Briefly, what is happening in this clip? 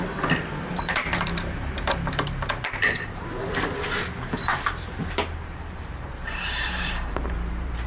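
Scattered sharp clicks and ticks of a badminton racket being strung on a stringing machine: string pulled and woven through the frame and metal clamps handled.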